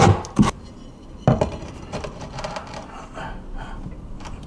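Trowel scraping leftover thinset mortar off the wall, a loud rough scrape at the start, followed by a sharp click and scattered light knocks and clicks as ceramic tiles are handled and set.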